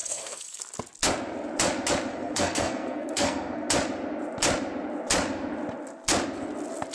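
Galil ACE rifle in 7.62x39 firing a string of about ten shots, starting about a second in at roughly one every half second, then stopping.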